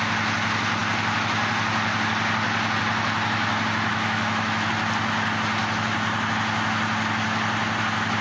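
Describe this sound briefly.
Class 55 Deltic diesel locomotive standing with its twin Napier Deltic two-stroke engines idling: a loud, steady low drone.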